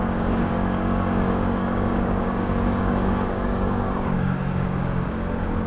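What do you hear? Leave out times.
Motorcycle engine running steadily while riding.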